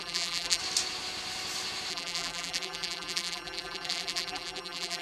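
An engine idling steadily, with two short clicks about half a second in.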